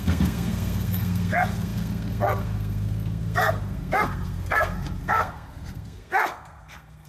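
A 2016 Ram 1500's 5.7 Hemi V8 running through its new aftermarket muffler as the truck rolls in and stops, the low exhaust rumble dropping away about six seconds in. Over it a dog barks about seven times, each bark short and loud.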